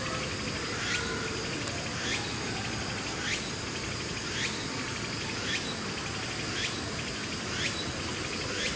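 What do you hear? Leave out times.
Insects calling.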